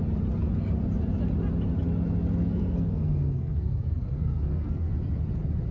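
Engine drone and road rumble of an intercity coach heard from inside the passenger cabin while under way. About three seconds in, the engine's steady hum rises slightly and then drops away, leaving the lower rumble.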